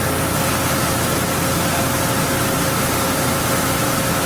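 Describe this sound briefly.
2006 OKK VP600 five-axis vertical machining center running under power without cutting, its axes repositioning: a steady hum and hiss with two steady whining tones.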